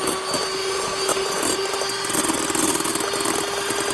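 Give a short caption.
Electric stand mixer with a wire whisk whipping egg whites for meringue.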